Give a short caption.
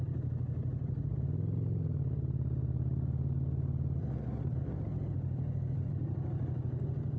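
Yamaha MT-07's 689 cc parallel-twin engine running at low speed, with small rises and falls in pitch as the throttle opens and closes.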